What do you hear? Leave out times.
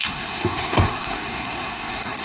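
Snap-off craft knife trimming flash from a small cast resin part: faint, irregular sharp clicks and short scrapes of the blade on hard resin.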